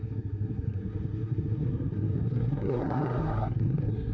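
Motorcycle engine running with a loud, steady low rumble close on the microphone.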